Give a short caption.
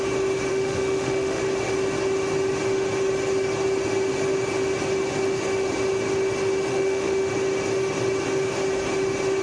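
F/A-18 Hornet jet engines running at taxi power, heard inside the cockpit: a loud, steady rush with a constant hum and a faint high whine over it.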